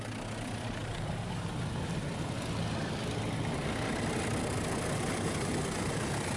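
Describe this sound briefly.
Ryko Softgloss Maxx 5 rollover car wash spraying the pre-wash onto a pickup, heard from inside the cab.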